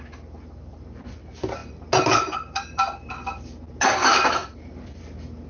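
Kitchenware clattering: dishes and metal utensils knocked together and set down on a counter. The two loudest clatters come about one and a half and three and a half seconds in, with a few lighter clinks around them.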